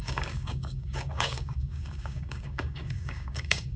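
Clear plastic binder sleeves crinkling and crackling as photocards are slid in and out of their pockets and the pages are handled: a quick, irregular run of small sharp crackles over a low steady hum.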